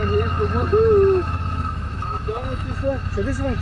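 Motorcycle engine idling steadily, with a voice talking faintly and indistinctly over it.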